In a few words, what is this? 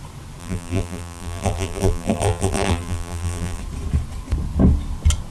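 handled parts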